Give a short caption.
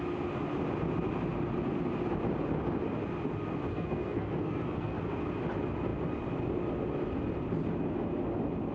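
Tokyu 8500 series electric train accelerating away, heard inside the passenger car.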